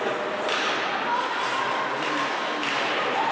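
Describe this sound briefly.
Ice hockey game sounds: skates on ice, with sticks and puck clacking and thuds, and players' voices calling out.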